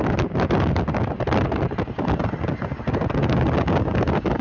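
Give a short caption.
Loud wind rushing over the microphone together with the road noise of a vehicle travelling at speed.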